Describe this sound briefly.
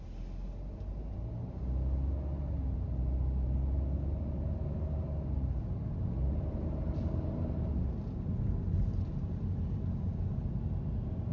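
Car driving: a low rumble of engine and road noise.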